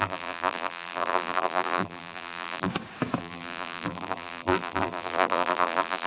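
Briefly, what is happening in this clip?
Aerial fireworks display: a dense, unbroken barrage of shell bursts, sharp bangs and rapid crackling pops.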